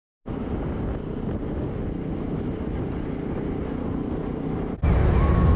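Steady wind and road noise while riding a motor scooter through city traffic. About five seconds in it cuts to louder street noise at a busy city crossing, with a few faint short chirps.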